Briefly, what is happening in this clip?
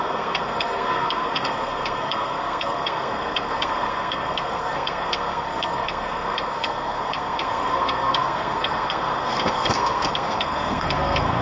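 Turn-signal indicator ticking steadily in the cabin of a 2003 Jaguar X-Type 2.5 V6 manual, over the engine idling.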